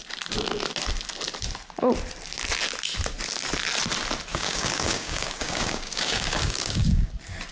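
Plastic wrap and bubble wrap crinkling and rustling as hands pull it off a newly delivered electric dirt bike. The rustling is sparse at first, then denser and louder from about two seconds in.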